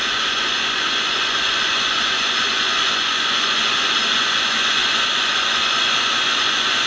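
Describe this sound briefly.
Ship's engine-room machinery running: a loud, steady din with a few steady whining tones above it.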